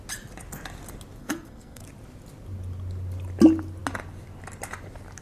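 A man drinking from a plastic water bottle: scattered light clicks from handling the bottle and its cap, and swallowing, with one louder gulp about three seconds in.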